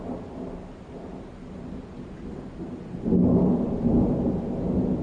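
Thunder: a low rolling rumble, then a sudden loud peal about three seconds in that rolls on.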